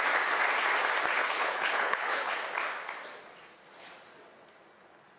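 Audience applauding at the end of a talk. The clapping dies away over about three and a half seconds, leaving a quiet room with a few faint clicks.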